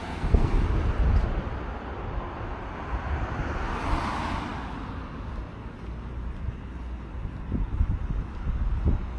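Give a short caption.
Road traffic on a multi-lane city avenue: several cars pass one after another, each a rising and falling swell of tyre and engine noise.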